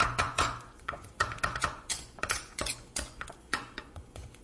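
Metal spoons and a scraper chopping softened ice cream on a wooden end-grain cutting board. The sound is rapid, irregular knocks and scrapes, several a second, thinning out near the end.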